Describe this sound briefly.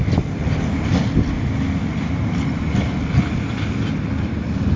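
Launceston heritage tram No. 29 running along its track: a steady mechanical hum with scattered wheel clicks on the rails, growing slightly louder as it approaches.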